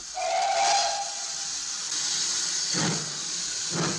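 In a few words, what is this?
steam locomotive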